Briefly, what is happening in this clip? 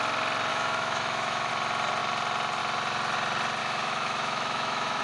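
Triplex plunger pump driven by an electric motor running steadily under test: a continuous, even mechanical drone with a hiss over it.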